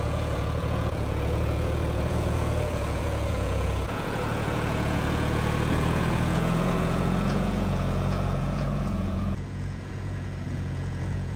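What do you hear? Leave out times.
Diesel tractor engines running, mostly idling.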